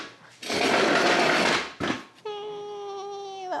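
Weight bench being adjusted into a decline: a short scrape, then a loud rasping scrape lasting about a second. It is followed by a woman's held, slightly falling 'hmm' lasting over a second.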